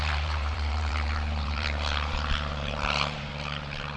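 Propeller-driven light aircraft's piston engine running steadily, a continuous drone with the rush of the propeller over it.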